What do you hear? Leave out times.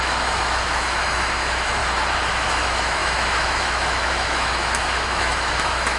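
Congregation applauding steadily.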